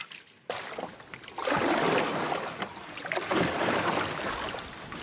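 Water rushing and splashing around a canoe as it is paddled over a water-covered beaver dam: a steady noisy wash with scattered knocks, starting abruptly after a brief lull.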